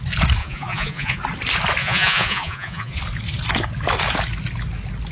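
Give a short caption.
Shallow muddy rice-paddy water splashing and sloshing in irregular bursts as hands grope through it and feet wade in the wet stubble, over a low steady rumble.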